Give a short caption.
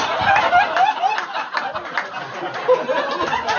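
Comedy club audience laughing at a roast punchline, many voices together.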